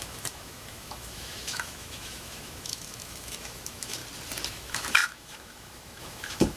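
Handling of ribbon and scissors: scattered small clicks and rustles, with a sharp scissors snip cutting the ribbon about four and a half seconds in and a soft thump near the end.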